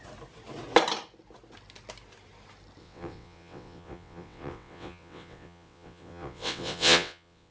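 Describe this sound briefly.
Hard plastic air box housing being fitted by hand: irregular clicks, knocks and rubbing of plastic parts.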